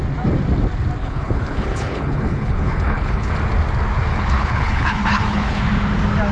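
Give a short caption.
Road traffic: a steady low rumble.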